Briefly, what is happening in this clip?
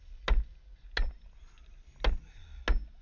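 Nailing.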